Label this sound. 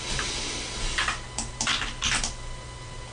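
computer keyboard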